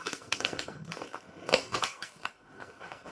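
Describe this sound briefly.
Long latex modelling balloons squeaking and rubbing against each other as hands twist and squeeze them, in an irregular run of short squeaks and creaks.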